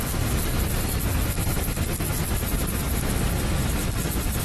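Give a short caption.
Toothbrush bristles scrubbing a corgi's teeth in rapid back-and-forth strokes, a faint, steady scratchy brushing.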